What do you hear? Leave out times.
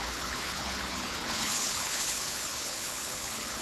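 Steady hiss of heavy rain mixed with cooking oil sizzling on a flat griddle as a meat-filled lumpia fries.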